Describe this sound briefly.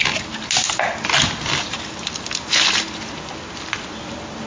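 Thick, creamy slime being squeezed, stretched and folded by hand, giving irregular sticky crackles and little pops.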